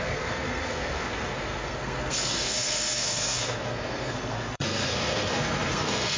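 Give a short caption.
Sheffield Supertram Siemens-Duewag trams running on the line and through the stop: a steady whine over the sound of wheels on rail.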